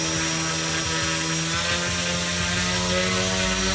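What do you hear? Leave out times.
Brushless outrunner motor spinning a two-blade propeller under radio throttle control. Its whine climbs slowly in pitch as the throttle is eased up.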